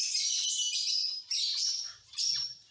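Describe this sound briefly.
A colony of zebra finches calling.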